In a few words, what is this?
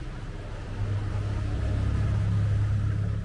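motorboat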